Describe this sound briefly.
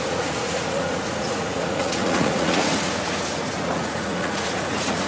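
High-reach demolition excavator's crusher jaws crunching and breaking a concrete wall.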